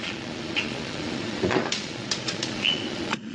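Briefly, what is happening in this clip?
Steel tools knocking on a truck's upper control arm as it is pried and tapped down over its mounting studs.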